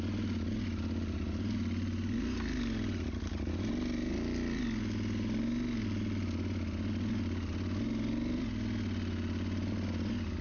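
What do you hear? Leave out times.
KTM Adventure motorcycle's parallel-twin engine running under way, its revs rising and falling with throttle and gear changes.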